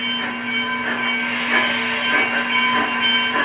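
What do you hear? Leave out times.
Steam locomotive departing with its passenger train.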